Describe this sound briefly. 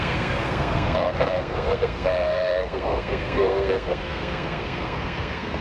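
Airbus A320neo's CFM LEAP-1A turbofans running steadily at low taxi thrust, a continuous jet rumble with a thin, high whine.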